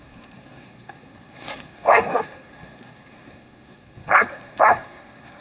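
Dog barking: one bark about one and a half seconds in, then two quick barks about half a second apart.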